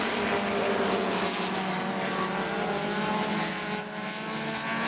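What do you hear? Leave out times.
Several dirt-track stock cars racing together, their engines running hard at once. Their pitches rise and fall as the cars accelerate and pass.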